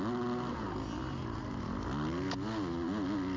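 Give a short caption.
Motocross bike engine revving hard, its pitch rising and falling over and over as the throttle is opened and closed through the gears, with a rushing noise underneath.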